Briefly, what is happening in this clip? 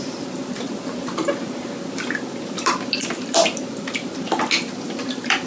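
A ferret splashing about in a plastic tub of water.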